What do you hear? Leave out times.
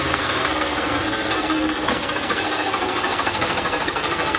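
Engine running steadily with a fine, fast beat.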